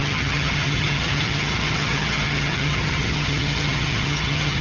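An engine idling with a steady, even low hum.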